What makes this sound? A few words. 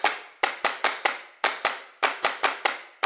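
clicks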